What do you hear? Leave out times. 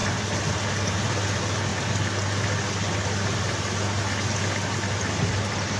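Aquarium equipment running steadily: a constant low hum under an even, water-like hiss.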